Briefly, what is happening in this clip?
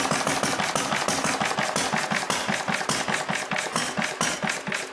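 Single-cylinder Briggs & Stratton engine fitted with a clear glass cylinder head, running steadily with a rapid, even firing beat.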